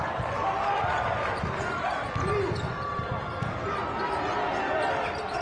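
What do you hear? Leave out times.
A basketball being dribbled on a hardwood court in a large arena.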